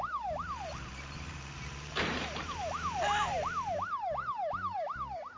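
Police siren yelping, a fast rising and falling wail about three times a second. It breaks off after about a second and a half, and starts again about two and a half seconds in. A short whoosh falls in the gap.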